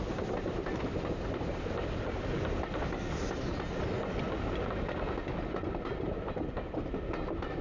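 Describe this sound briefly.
GWR 0-6-2T steam tank locomotive No. 5643 passing at speed with its train.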